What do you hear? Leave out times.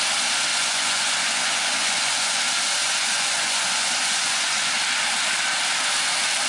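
Claas Lexion 8700 combine harvester running at full work while combining grain maize: a loud, steady machinery rush from the engine, threshing gear and maize header, with a faint steady whine.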